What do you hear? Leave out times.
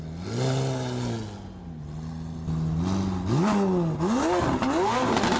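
McLaren 765LT's twin-turbo V8 being revved while parked.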